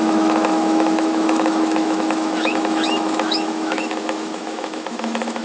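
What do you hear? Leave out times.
Extra-fine fountain pen nib (Pilot Penmanship EF) writing on Rhodia paper: a quick run of scratchy little strokes, with several short, rising, high squeaks as the nib moves.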